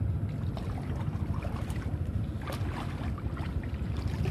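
Steady low wind rumble on the microphone, with light rustling and many small crackles of bitter gourd leaves and vines being handled.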